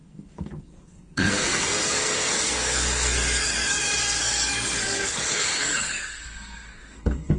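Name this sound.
circular saw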